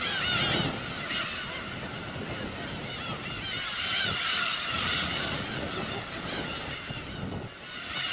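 A colony of black-tailed gulls calling: many short, arching calls overlap without a break, thinning briefly about seven and a half seconds in.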